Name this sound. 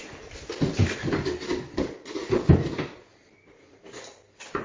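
footsteps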